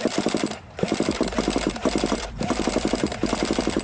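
Handheld electric starter spinning over the HPI Savage's nitro engine in an attempt to start it. It comes in three bursts of fast, even pulses from the engine being turned over, with short breaks about a second in and past the middle.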